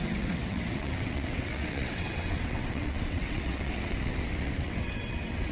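Articulated tram approaching along street tracks: a steady running rumble from the wheels on the rails, with two brief faint squeals from the wheels.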